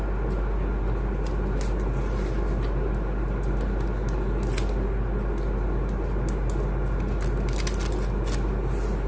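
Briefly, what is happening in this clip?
Scattered sharp clicks and snips of scissors and sticky tape being handled during crafting, over a steady low hum.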